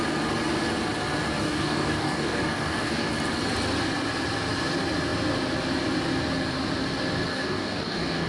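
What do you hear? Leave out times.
SKPL class SN84 (ex-DB class 614) diesel multiple unit pulling away from the platform, its diesel engines running under load with a steady drone.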